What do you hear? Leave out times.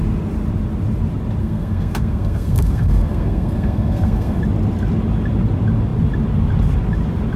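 Steady low road and engine rumble of a car heard from inside the cabin while driving.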